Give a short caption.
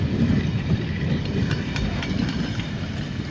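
Freight train wagons rolling past close by.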